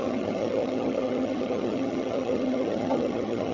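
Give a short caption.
Steady machine hum of a kitchen appliance running, unchanging, with a few light clicks and taps of things handled on the worktop.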